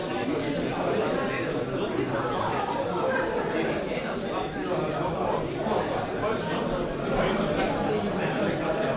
hosingen, nature park house, exhibition
Inside the nature park house at the opening of the permanent nature park exhibition. The sound of the exhibition guests conversation.
Im Naturparkhaus zur Eröffnung der Naturprak Dauerausstellung. Der Klang der Unterhaltungen der Ausstellungsbesucher.
maison du parc - expo